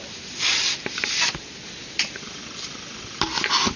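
Scattered sharp clicks and brief rustling, with the loudest clicks coming in a quick pair about three and a half seconds in.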